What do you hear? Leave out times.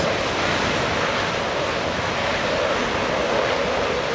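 F/A-18 jet engines running on a carrier flight deck: a loud, continuous rushing roar that shifts abruptly several times.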